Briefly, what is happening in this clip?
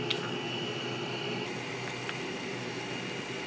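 Automatic ramen cooker running with a steady whirring hum.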